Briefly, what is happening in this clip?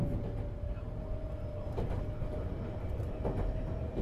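Semboku 7020-series electric train running, heard from over a motor car's bogie: the traction motors and Hitachi two-level IGBT inverter give a whine that climbs slowly and steadily in pitch as the train gathers speed. Under it runs the rumble of the wheels on the rails, with a few knocks at rail joints.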